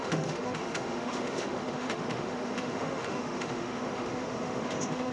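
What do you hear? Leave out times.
Steady road and engine noise inside a moving car's cabin, with a low steady hum underneath.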